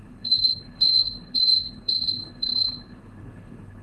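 A timer alarm beeping five times, high and evenly spaced about half a second apart. It signals that the one-minute countdown has run out.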